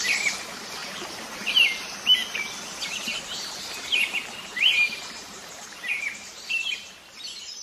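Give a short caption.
Small birds chirping.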